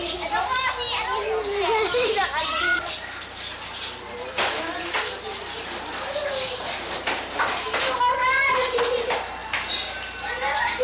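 Children's voices talking and calling out, several overlapping and high-pitched, with no clear words.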